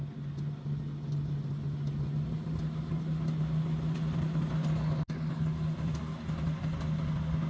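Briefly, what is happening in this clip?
Combine harvester engine running steadily at an even pitch, broken off abruptly a few times.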